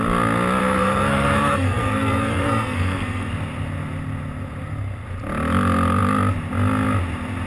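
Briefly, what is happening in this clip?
ATV engine revving up and down as it is ridden along a dirt trail, its pitch climbing and dropping with each throttle change and shift.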